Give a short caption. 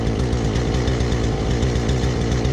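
Husqvarna 236 two-stroke chainsaw engine catching on a pull of the starter cord and settling into a steady idle.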